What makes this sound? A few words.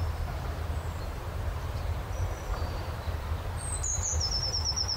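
bird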